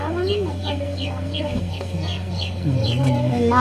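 Chickens calling: a run of short, high, falling notes, about three a second, that trails off after a couple of seconds.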